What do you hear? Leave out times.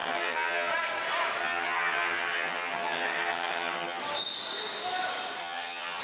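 Live basketball game sound in a large gym: the ball dribbling on the court, sneakers squeaking and players and spectators talking and calling out.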